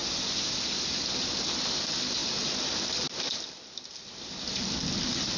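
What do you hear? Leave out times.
Heavy thunderstorm rain pouring with a steady dense hiss, and thunder rumbling.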